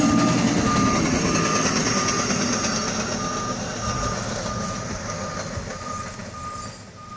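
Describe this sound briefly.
Backup alarm of a CSX hi-rail service truck reversing along the rails: a steady series of evenly spaced high beeps. The truck's running noise underneath fades as it backs away.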